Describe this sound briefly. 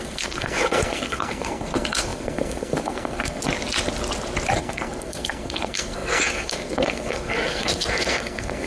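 A person chewing and biting food close to the microphone, with many sharp, irregular clicks and crunches.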